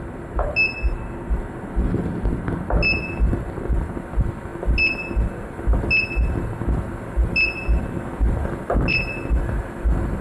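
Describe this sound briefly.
Touchscreen control panel of a computerized flat knitting machine beeping as its on-screen buttons are pressed with a stylus.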